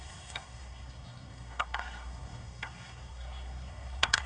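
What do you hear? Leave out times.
Wooden practice swords clacking together several times in sparring, short sharp knocks with a brief woody ring.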